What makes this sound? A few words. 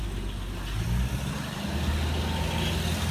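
truck engine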